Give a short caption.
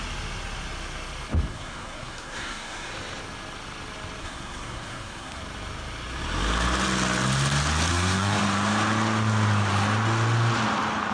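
Audi Q7 2.0T turbocharged four-cylinder engine and exhaust. It runs low.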